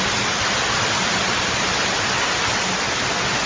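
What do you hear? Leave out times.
Heavy rain pouring down, a steady even hiss with no letup.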